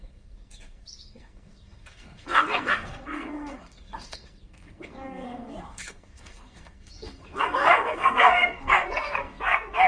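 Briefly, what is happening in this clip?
Yorkshire terrier barking in several bursts of quick, high yaps, with short quiet spells between.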